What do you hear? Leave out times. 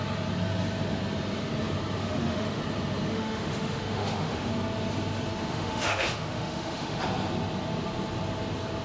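SMW traction elevator car travelling in its shaft, heard from inside the car.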